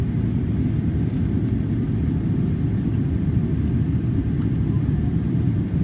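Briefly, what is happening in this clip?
Steady low rumble inside the cabin of a Boeing 777-300ER taxiing, from its GE90 engines at taxi idle and the airliner rolling along the taxiway.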